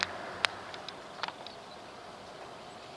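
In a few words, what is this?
great tit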